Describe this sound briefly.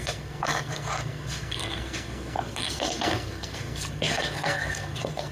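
Cumin seeds and fennel powder sizzling in hot oil in an aluminium pressure cooker.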